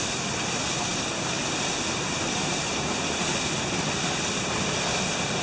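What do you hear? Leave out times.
Water rushing and splashing steadily as it pours down from the flume and wheel of a water-powered sawmill.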